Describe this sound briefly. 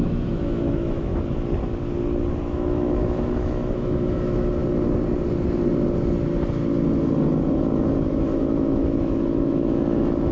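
Several Honda Grom mini motorcycles running together, their small single-cylinder engines overlapping and rising and falling in pitch as the riders accelerate and ease off.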